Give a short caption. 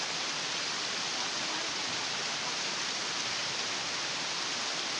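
Shallow stream running over smooth rock slabs and spilling down small cascades between boulders: a steady, even rush of water.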